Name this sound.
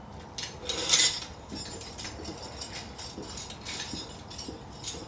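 crucible tongs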